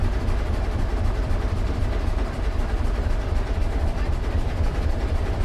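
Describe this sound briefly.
A Barkasse's ship engine running steadily, heard inside the wooden cabin: a deep, even, rhythmic beat.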